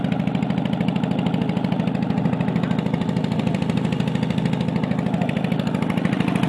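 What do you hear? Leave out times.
A small engine on a wooden boat running steadily with fast, even pulses as the boat moves through the water.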